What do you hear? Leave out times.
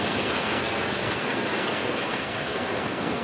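Freight cars of a long, heavy manifest train (tank cars, covered hoppers and boxcars) rolling past close by. The wheels keep up a steady rumble with a running clickety-clack.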